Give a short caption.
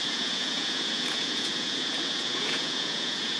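Steady outdoor forest ambience dominated by a continuous high-pitched insect drone, with a few faint rustles in dry leaves.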